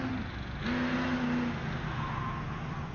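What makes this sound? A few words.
telephone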